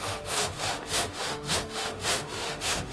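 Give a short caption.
Hand saw cutting into a wooden ox-yoke blank in steady, even back-and-forth strokes, sawing the kerfs for a strap hole.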